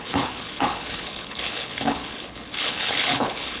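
A plastic spoon pressing and turning a ball of warm mozzarella curd in a glass bowl to squeeze out the whey. There are a few light clicks of the spoon against the glass in the first two seconds, then soft, wet scraping.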